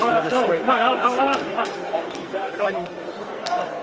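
A man talking close to a fighter in his corner between rounds, coaching him in words too unclear to make out, with a few sharp clicks.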